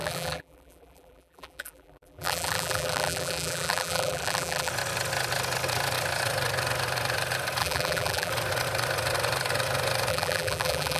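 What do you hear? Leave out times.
Scroll saw running steadily, its reciprocating blade cutting a circular ring out of a thick wooden blank.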